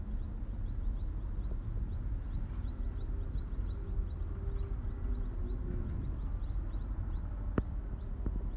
Sound effects > Animals
Bird sound. Record use iPhone 7 Plus smart phone 2025.11.21 14:54